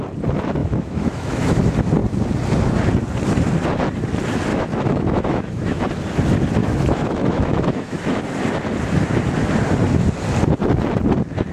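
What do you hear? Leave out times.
Wind buffeting the helmet-mounted camera's microphone during a ski run downhill, a loud, rough rumble, with the scrape of skis on hard-packed snow mixed in.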